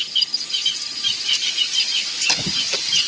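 Insects chirping: a steady high trill with short high chirps repeating several times a second, and a few light knocks about two and a half seconds in.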